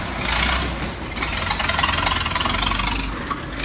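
The 1909 Kissel Kar semi-racer's 504-cubic-inch six-cylinder engine running as the car drives off. About one and a half seconds in it settles into a rapid, even beat of firing strokes, which eases off near the end.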